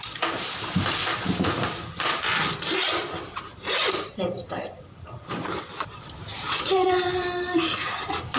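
Rustling and scraping of things being handled and pulled out of a fabric backpack, in short noisy bursts through the first half. Near the end a soft voice comes in with a few held tones.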